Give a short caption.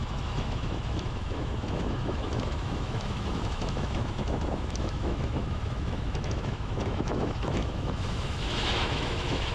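Wind buffeting the microphone of a cyclist riding along, a steady low rumble.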